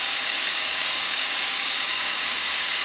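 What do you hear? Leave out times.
Band sawmill running with a steady, even noise as its blade saws through a log of hard small-leaf acacia.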